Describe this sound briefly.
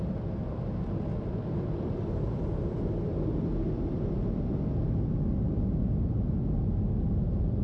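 Steady loud rush of an automatic tunnel car wash heard from inside the car.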